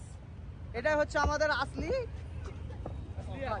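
Steady low rumble of street traffic, with men's voices over it about a second in and again near the end.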